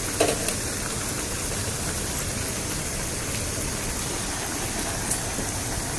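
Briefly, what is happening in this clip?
Chicken chilli sizzling steadily in a wok over the flame, an even frying hiss with a few light clicks.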